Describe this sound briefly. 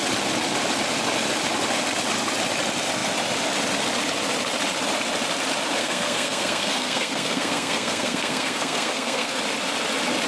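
Spring water bursting up out of a rock in a dome and splashing down over the stones: a loud, steady rush of water.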